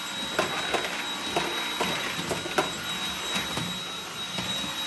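Cordless stick vacuum running steadily with a thin high whine. Sharp plastic clacks, about one or two a second, come from a toddler's ball-popper push toy being pushed along.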